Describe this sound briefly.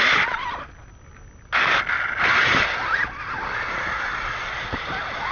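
Electric motors and geared drivetrains of radio-controlled rock crawlers, an Axial Wraith and a Twin Hammer, whining as they climb over rocks.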